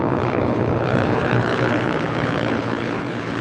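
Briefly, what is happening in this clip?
Several Honda CB 300R racing motorcycles running at high revs, their single-cylinder engines making a continuous buzzing drone whose pitch rises and falls as bikes pass.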